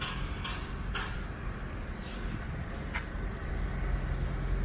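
Construction-site noise: a steady low rumble of machinery with a few irregular sharp knocks or clanks.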